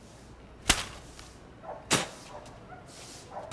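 Two sharp cracks about a second apart, the first the louder, over a quiet background.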